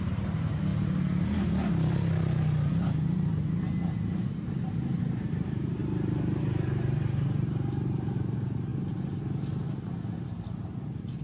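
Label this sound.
engine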